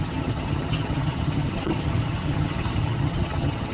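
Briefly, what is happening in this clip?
Meat and vegetables sizzling on a hot saj griddle.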